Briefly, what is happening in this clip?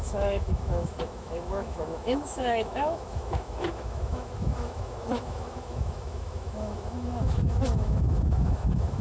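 Honeybees buzzing in flight around an open hive box while a colony is being put into it, the buzz rising and falling as bees pass near. Low rumbling swells come and go.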